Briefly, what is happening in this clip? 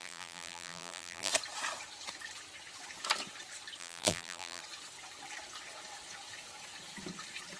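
Scattered sharp clicks and light knocks at irregular intervals, over a quiet background.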